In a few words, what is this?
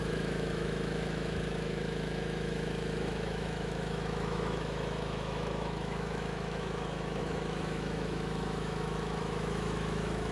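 lawn mower engine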